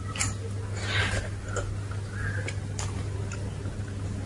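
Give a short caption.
Close-miked eating mouth sounds: a handful of short, sharp wet lip smacks and clicks as soft food dipped in sambar is taken into the mouth and chewed, over a steady low hum.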